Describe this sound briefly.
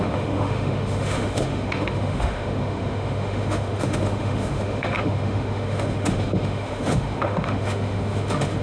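Small carving knife cutting and scraping into pumpkin rind and flesh: scattered short clicks and scrapes.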